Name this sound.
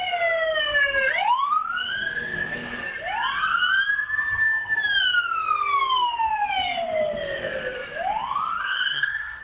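police siren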